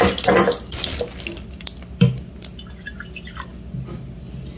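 A little water poured into glass sauce jars: a few short splashes and drips with light clicks, most of them in the first half-second and one more about two seconds in.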